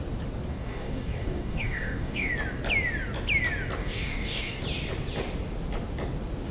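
A bird calling: a run of about eight short notes, each sliding down in pitch, about two a second, the last few rougher and less clear.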